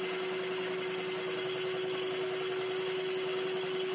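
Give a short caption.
Electric drill (Craftsman) turning a homemade line-boring bar, running steadily with a constant whine while the cutter takes rough cuts in a weld-built-up cast-iron bearing bore of a windmill head.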